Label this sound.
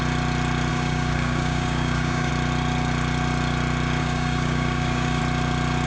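gasoline engine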